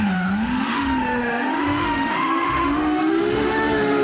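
Ferrari LaFerrari's V12 engine running under power while its rear tyres squeal and skid in a smoky slide. The engine note wavers, then climbs slowly and eases off near the end.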